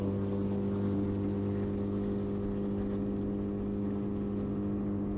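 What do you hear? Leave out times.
Small outboard motor on a 14-foot skiff running at a steady cruising speed, a continuous engine hum whose pitch shifts slightly a few times as the boat motors across the water.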